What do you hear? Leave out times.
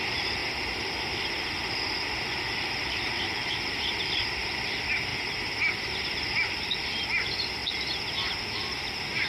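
Outdoor bush ambience: a steady high insect drone over an even hiss. A few short, sharp bird chirps come singly.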